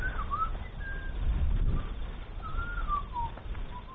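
A bird calling in a series of short whistled notes that rise and fall in pitch.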